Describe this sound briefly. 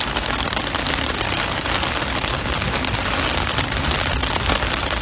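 Heavy rain falling steadily on pavement and surrounding surfaces, a dense, even patter of drops with no let-up.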